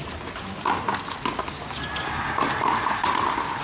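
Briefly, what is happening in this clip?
Tennis balls being hit back and forth by rackets and bouncing on a hard court.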